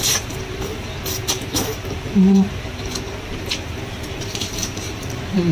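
Close-up eating sounds: a wet slurp of instant noodles, then biting and chewing a roast duck leg, with scattered wet mouth clicks and smacks. A short hummed "mm" comes about two and a half seconds in.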